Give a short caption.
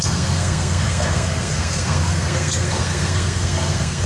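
Steady low rumble of a running engine, like a motor vehicle idling, with scattered short clicks over it.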